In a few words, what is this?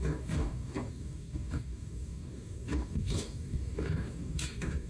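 tool on paper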